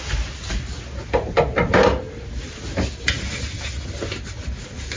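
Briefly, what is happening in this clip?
Espresso machine portafilter being handled and wiped with a cloth: faint rubbing and small clicks.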